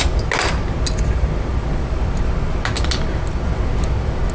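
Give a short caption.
Small clicks and clatter of a Hot Wheels die-cast toy car being taken apart by hand, its metal base, plastic interior and window piece knocking against each other and against the fingers. A few sharp clicks.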